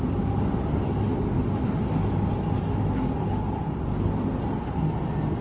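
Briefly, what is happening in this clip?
Kawasaki C151 metro train running at steady speed, about 65 km/h, heard from inside the car: a steady low rumble of wheels on rail with a faint, slowly wavering tone above it.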